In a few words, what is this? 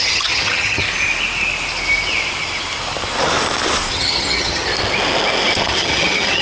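birdsong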